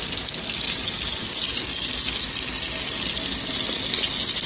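Kitchen faucet running hot water steadily into a sink.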